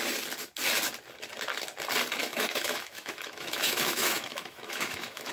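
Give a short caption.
Packaging being handled, crinkling and rustling almost continuously, with irregular louder crackles.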